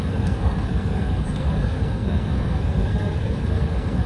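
Steady low rumble in an airliner cabin as the plane rolls along the concrete runway after landing.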